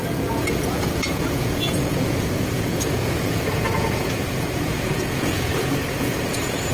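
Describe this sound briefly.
Metal clinks of a turbocharger and its heat-shield cover being handled and fitted.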